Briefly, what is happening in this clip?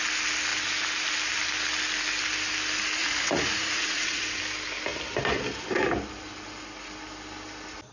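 Minced chicken and sliced courgettes sizzling steadily in a non-stick frying pan, stirred with a wooden spatula.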